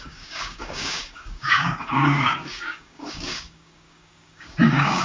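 Two small dogs play-fighting, with growls and scuffling in bursts, the loudest about one and a half seconds in and again near the end.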